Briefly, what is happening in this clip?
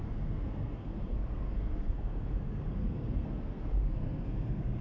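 Steady low rumble of a car's tyres and engine at highway speed, heard inside the cabin.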